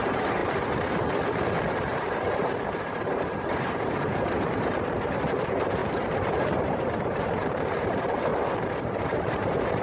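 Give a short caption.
Steady noise of a pilot boat under way: its engines run at a constant speed while water rushes along the hull and wind buffets the microphone.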